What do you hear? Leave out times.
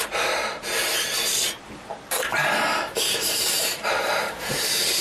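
A man panting hard through an open mouth, a run of loud, uneven hissing breaths in and out.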